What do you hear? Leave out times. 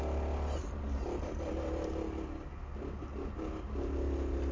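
Fiat Spider heard from inside the cabin while moving.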